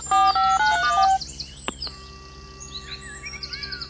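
Mobile phone keypad tones as a number is dialled, a quick run of short beeps over about the first second and a half, followed by a click and a faint steady tone on the line.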